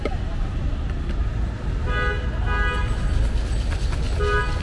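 A vehicle horn tooting in three short blasts, two in quick succession about one and a half seconds in and a third near the end, over a steady low rumble of street traffic.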